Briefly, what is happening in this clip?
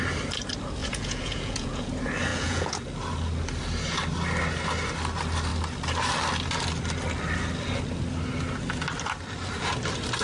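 Close-up eating sounds of a person chewing pizza, with scattered clicks and rustling of the box and a paper napkin over a low steady hum.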